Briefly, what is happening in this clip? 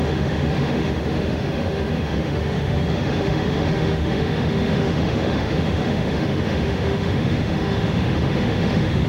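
Boeing E-3D Sentry's four CFM56 turbofan engines running, heard inside the cockpit as the aircraft rolls along the runway: a steady rumble with thin whining tones over it and a few faint knocks.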